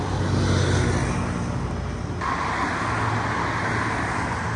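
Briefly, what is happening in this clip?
Road traffic on a wide city road: cars and motorcycles pass one after another over a steady traffic hum, with several distinct swells as vehicles go by.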